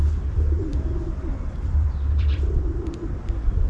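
A dove cooing twice, low and wavering, with a few short high chirps from small birds and a steady low background rumble.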